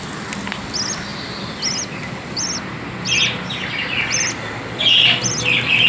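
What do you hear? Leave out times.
Budgerigars in a nest box.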